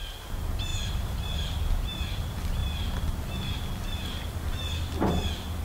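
A bird repeating a short, high chirp about twice a second, over a low background hum. A quick falling swoop sounds near the end.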